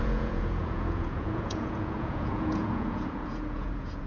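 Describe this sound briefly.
Steady low hum and hiss.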